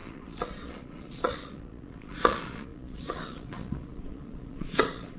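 Knife roughly cutting up a beefsteak tomato: about six separate chops, roughly a second apart.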